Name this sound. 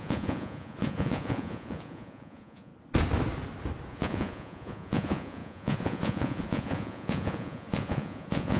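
fireworks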